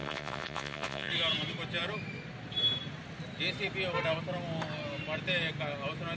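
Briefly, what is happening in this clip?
A man speaking continuously to the press, over steady background traffic noise.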